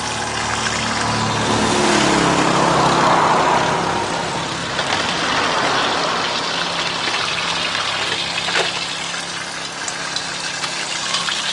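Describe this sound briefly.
Hot oil sizzling steadily in a pot of frying battered lobster.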